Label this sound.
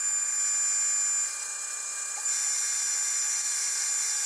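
lathe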